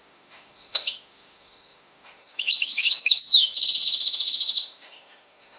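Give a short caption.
European goldfinch singing.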